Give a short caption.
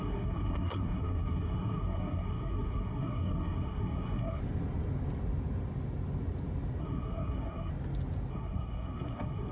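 Car cabin noise while driving.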